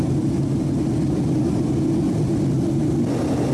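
Steady low rumble of a jet airliner in flight, heard inside the passenger cabin: engine and airflow noise. The hiss brightens slightly near the end.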